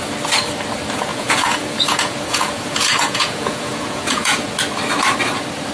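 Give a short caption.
Small screwdriver turning the tiny screws in the plastic back case of an Aneng M118A multimeter, making faint, irregular clicks and scrapes.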